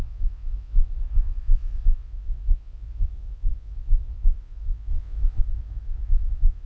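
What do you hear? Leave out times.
Wind buffeting the action camera's microphone.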